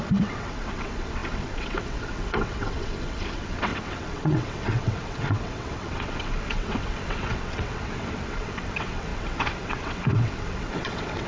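Wood fire crackling under a clay cooking pot, with irregular sharp clicks and a few dull knocks as the pot and its clay lid are handled.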